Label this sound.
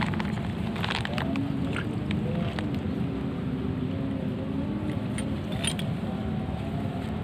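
ambience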